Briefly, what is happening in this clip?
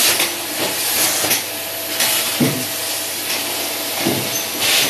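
Canister vacuum cleaner running steadily, with scattered knocks and clatters throughout.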